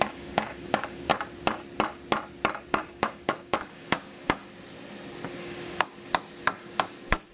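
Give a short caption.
A steady machine hum.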